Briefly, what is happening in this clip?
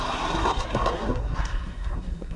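Wind buffeting the microphone as a gusty low rumble.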